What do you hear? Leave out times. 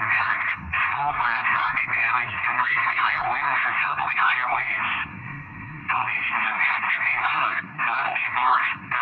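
A voice reading a weather broadcast over a narrow, radio-like channel, in phrases broken by short pauses.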